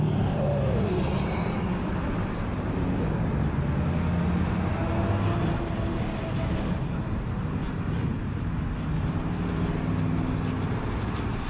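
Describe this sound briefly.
Vehicle engines running steadily close by, with road traffic passing.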